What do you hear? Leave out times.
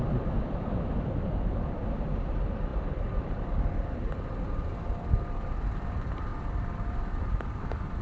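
City street traffic noise: a steady rumble of passing road vehicles.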